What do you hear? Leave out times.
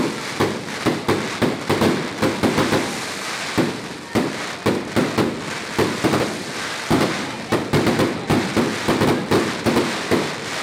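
Fireworks display.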